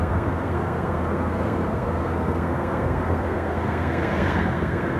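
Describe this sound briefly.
Steady wind rush and road noise from riding along a paved road, over a low engine drone.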